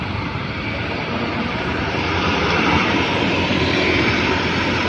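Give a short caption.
Road traffic passing: motorcycle and truck engines running.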